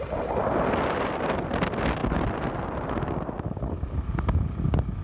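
Wind rushing and buffeting over the microphone of a moving scooter, with low road rumble underneath. It is loudest in the first few seconds, then eases to the rumble, with a few sharp clicks later on.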